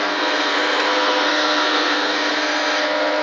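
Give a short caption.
MEP Shark 652 SXI EVO band saw running steadily, its Bahco 3853 blade turning free as the saw head lowers toward a steel H-beam before it bites into the metal. The sound is an even motor hum and blade whine made of several fixed tones.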